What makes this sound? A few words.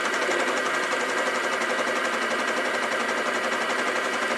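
milling machine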